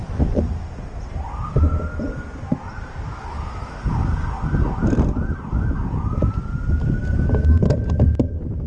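Emergency vehicle siren over low traffic rumble: a rising wail, then a run of short rising sweeps about two a second, then one long slow rise that cuts off near the end. Cars pass close by.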